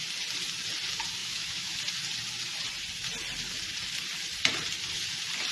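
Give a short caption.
Diced pre-boiled potatoes sizzling steadily in margarine in a frying pan while a metal spoon stirs them.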